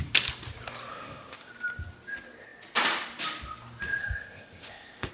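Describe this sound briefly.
Soft whistling, a few short held notes.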